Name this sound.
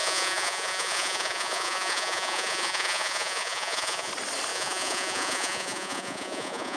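aircraft engine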